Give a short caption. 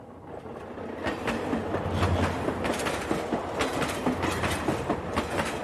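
Train running along the track, its wheels clattering in a steady clickety-clack over the rail joints, with a few heavier low thuds now and then.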